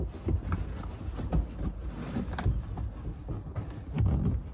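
Handling noise: an oil-absorbent pad rustling and scattered light knocks and clicks as hands work around a fuel filter on a marine diesel, with one louder knock about four seconds in.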